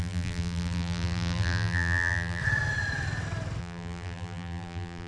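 Small motorcycle engine running, its low pulsing rumble growing to its loudest about one and a half seconds in and then fading.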